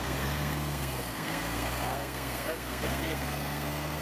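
Mitsubishi Triton ute's engine brought up to raised revs under load as it tries to drive forward on a muddy climb. The revs rise just after the start and then hold fairly steady. Its rear locker is still engaged, which keeps brake traction control off on the front axle.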